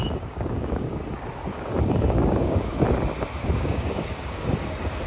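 Wind buffeting a phone microphone on a moving motorbike or scooter in traffic, a loud steady rush of wind with road and engine noise underneath.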